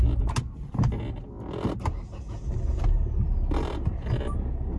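Hyundai i20 car working slowly up a rough, broken mountain road: a steady low engine and road rumble, with several sharp knocks and creaks from the body and suspension roughly a second apart, the loudest at the start.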